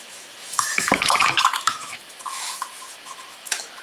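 Paintbrush being rinsed in a water cup: a cluster of quick clicks and small splashes about a second in, then a few faint taps and one sharp click near the end.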